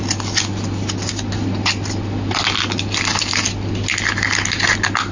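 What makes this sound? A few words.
plastic packaging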